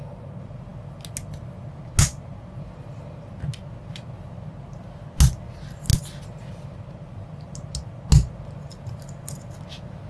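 Lego-compatible plastic parts of a toy motorbike being handled and snapped together: four sharp plastic clicks, about 2, 5, 6 and 8 seconds in, with small taps and ticks of the pieces in between.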